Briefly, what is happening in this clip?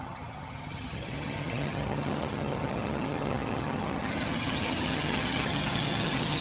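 Class 47 diesel locomotive 47 832 moving along a platform line, its Sulzer twelve-cylinder engine running steadily.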